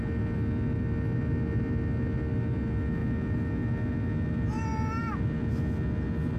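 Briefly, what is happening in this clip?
Steady cabin noise of a Boeing 737-800 climbing after takeoff, heard beside the wing.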